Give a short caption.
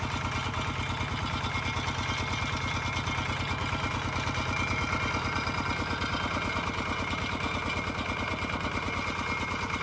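Single-cylinder diesel engine of a two-wheel walking tractor running steadily under load, driving a shaft-coupled water pump that is draining a fish pond.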